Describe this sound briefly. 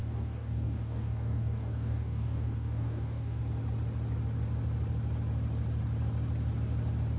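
Diesel engine of a 2006 Freightliner Classic semi truck running steadily at road speed, heard from inside the cab, with a loaded grain trailer of about 32 metric tons behind it.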